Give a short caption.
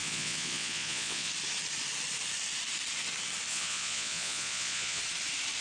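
KATO N-gauge JR 211 series model train running around a track loop: a steady rolling hiss of the wheels and motor.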